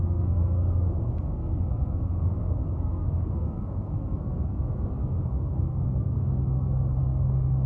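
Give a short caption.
In-cab sound of a 2014 Ford F-150's 3.5 EcoBoost twin-turbo V6 under load, pulling a roughly 7,000-pound travel trailer up a long climb: a steady engine drone over road noise.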